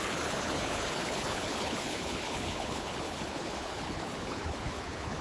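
Steady rush of water pouring down a river weir's fish pass channel, cutting in suddenly a moment in.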